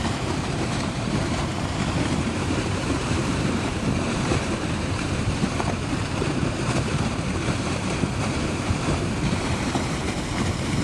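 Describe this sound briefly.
Steady rushing of a flash-flood torrent of thick grey, silt-laden mud and water pouring across the valley floor.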